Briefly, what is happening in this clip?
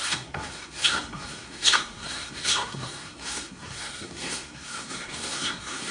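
Restored hand plane cutting along a timber board: a run of rasping strokes as the blade shaves the wood, with a few short pauses between passes.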